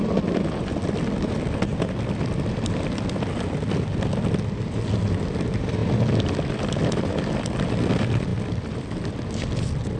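Electric longboard rolling over a rough road: a steady low rumble from the wheels, with wind buffeting the microphone.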